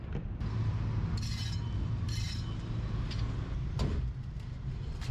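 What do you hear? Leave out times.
Steady street traffic, vehicle engines running past, with scattered sharp clinks and knocks.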